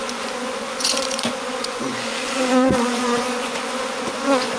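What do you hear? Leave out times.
Honeybees buzzing around an opened hive: a steady hum from many bees in the air. A few sharp knocks sound through it.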